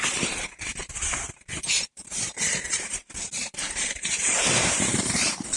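Irregular crunching and scraping of footsteps in deep snow.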